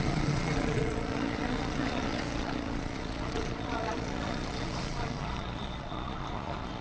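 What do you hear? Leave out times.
Motorcycle ride: an engine running steadily under road and wind noise.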